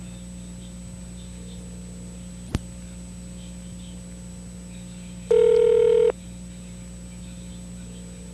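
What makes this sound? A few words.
telephone ring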